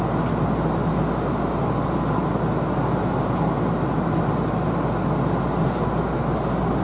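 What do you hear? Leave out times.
Steady hum and fan-like noise of a stationary Kintetsu Series 21 electric train's onboard equipment, heard inside the driver's cab.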